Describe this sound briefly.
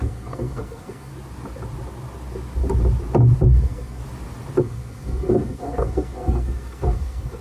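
Water sloshing and slapping against the hull of a Hobie Revolution 16 sit-on-top kayak, with irregular knocks and clunks as the person aboard shifts and handles the fittings behind the seat.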